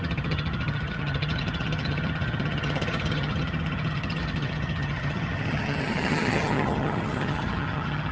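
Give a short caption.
M1A1 Abrams tanks' AGT1500 gas-turbine engines running, a steady high whine over a low rumble.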